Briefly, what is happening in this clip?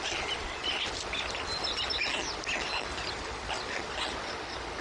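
Many short bird chirps and calls scattered over a steady outdoor background hiss around a white stork nest.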